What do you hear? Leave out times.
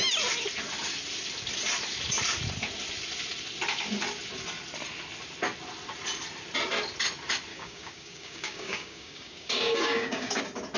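Two kittens play-fighting on a lap: soft rustling of fur against cloth and denim.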